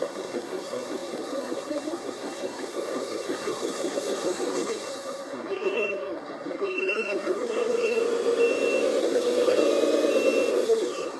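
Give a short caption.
Radio-controlled LESU 8x8 crane truck driving.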